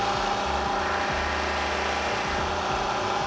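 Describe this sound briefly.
Bridgeport vertical milling machine's spindle running steadily while a center drill cuts a hole in an aluminium block.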